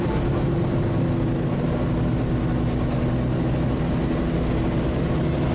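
MAN single-decker bus heard from inside the saloon on the move: a steady diesel engine drone under the whooshing rush of the engine's cooling fan running, the sound bus enthusiasts call "hoovering". A faint high whine slowly rises in pitch through the second half.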